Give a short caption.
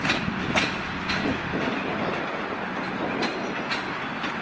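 V/Line locomotive-hauled passenger carriages rolling slowly past, steel wheels clicking over rail joints and points.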